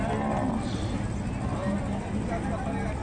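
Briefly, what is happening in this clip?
Cattle mooing.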